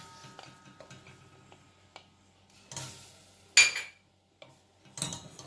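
Wooden spatula stirring and scraping soft melting butter in a stainless steel saucepan, with scattered small clicks against the pan. Just before three and a half seconds in there is a sharp knock with a brief metallic ring, the loudest sound.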